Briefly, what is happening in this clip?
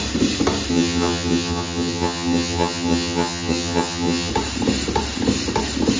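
Stuart model beam engine running steadily: an even, rapid rhythm of mechanical clicks from its moving parts over a constant hiss.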